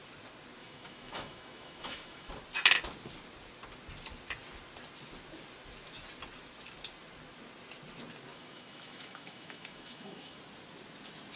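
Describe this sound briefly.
Sheltie puppies' claws clicking and scrabbling on a tile floor as they wrestle, in scattered irregular clicks.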